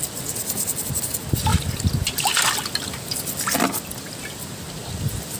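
A toothbrush scrubbing the shell of a live land crab held over a metal basin, its bristles scratching in quick irregular strokes while water drips and trickles back into the basin, with a few small splashes.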